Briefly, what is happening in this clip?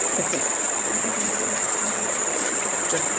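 Insects calling in one steady, unbroken high-pitched tone, with a faint low hum coming and going underneath.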